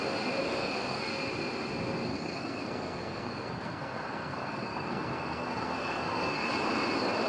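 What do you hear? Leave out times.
B-1B Lancer bomber's General Electric F101 turbofan engines running at low taxi power: a steady high whine over a rushing jet noise, swelling and easing slightly as the bomber moves past.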